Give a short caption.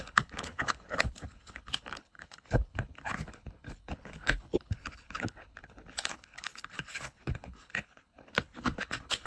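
Glossy slime being squished and stretched by hand.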